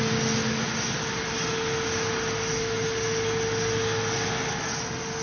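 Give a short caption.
ROBO-1 automatic stone-polishing machine running, its spinning abrasive pad grinding across wet Takine granite slabs with a steady hiss and hum.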